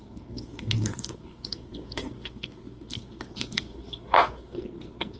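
A person eating fried chicken: faint chewing and small crackles of crispy batter as meat is pulled from the bone, with one sharper, louder click about four and a half seconds in.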